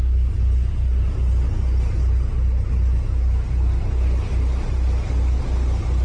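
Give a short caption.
Tour cruise boat under way: a loud, steady low rumble from the engine and wind buffeting the microphone, over the rush of the churning wake.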